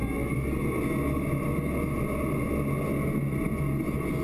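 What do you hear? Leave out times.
Massey Ferguson tractor engine running steadily under load while pushing snow with a wide front plow blade, heard from inside the cab. A steady high whine sits over the engine.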